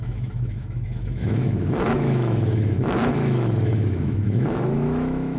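A vehicle engine revving up and down a few times, fading out near the end.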